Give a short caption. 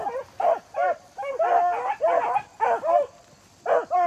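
Beagles baying on a rabbit's trail.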